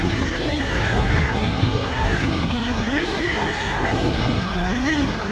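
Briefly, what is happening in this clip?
Bullitt B-223 two-stroke nitro engine of a 1/8 scale Agama A319 buggy, revving up and down hard with the throttle.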